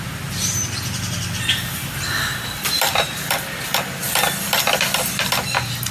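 An irregular run of light clicks and taps starting about three seconds in and lasting a few seconds, over a steady low hum, with faint high chirps in the first second.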